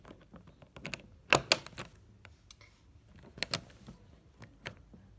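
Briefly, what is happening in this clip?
A suitcase's TSA combination lock being handled.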